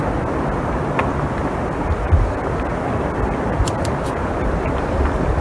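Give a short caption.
Steady rushing noise of a distant waterfall, with the low, uneven rumble of wind on the microphone.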